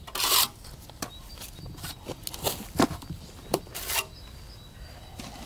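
Scattered clicks and short scrapes of a steel trowel and spatula: renovation filler being scooped onto the trowel and smeared onto a rendered wall.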